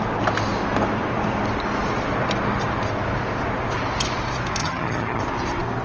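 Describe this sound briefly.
Steady low mechanical hum with a few faint clicks as the trimmer rack's adjusters are tightened by hand.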